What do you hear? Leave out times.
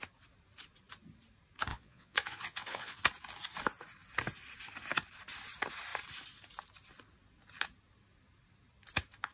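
A small square of origami paper being folded by hand: faint rustling and crinkling with sharp little crackles as folds are pressed, coming and going in several spells.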